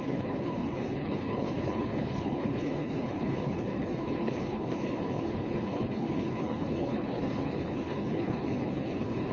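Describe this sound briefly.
Steady cabin noise of a jet airliner in flight: the hum of the turbofan engines and rushing airflow, heard from inside the passenger cabin, with a faint steady high tone running through it.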